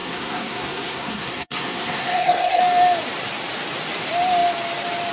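Waterfall cascading over rock ledges, a steady heavy rush of water, broken by a brief gap a little under two seconds in. Twice over the rush a long, steady high call rings out, once about two seconds in and again from past the middle to the end.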